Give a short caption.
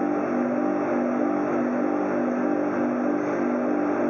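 Sausage vacuum filler running, a steady motor hum that pulses evenly as it pushes meat into the casings.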